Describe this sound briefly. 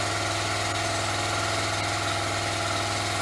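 Pressure washer engine running at a steady speed.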